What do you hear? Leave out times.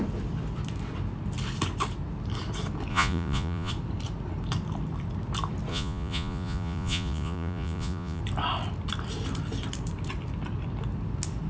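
Close-up eating sounds of raw marinated shrimp: scattered sharp clicks and crackles as the shells are peeled and bitten, with wet sucking and chewing.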